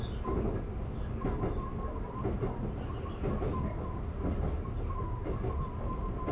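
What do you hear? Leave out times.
Konan Railway Konan Line electric train running along the track, heard from inside the car: a steady rumble with scattered clicks from the rail joints and a thin, wavering whine that holds near one pitch.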